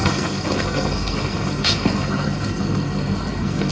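Thick braising sauce with crucian carp and tofu simmering in a wok: a steady bubbling over a low hum, with one sharp click about two seconds in.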